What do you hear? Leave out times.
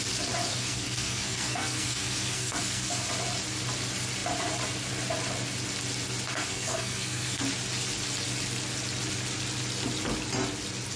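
Sliced onions frying in oil in a nonstick pan: a steady sizzle over a low hum.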